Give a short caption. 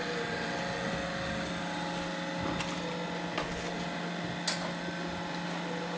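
A steady mechanical hum with a few sharp clicks.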